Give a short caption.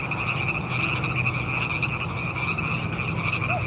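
A chorus of many frogs calling together, faint and continuous, with the calls massed into one unbroken high chorus.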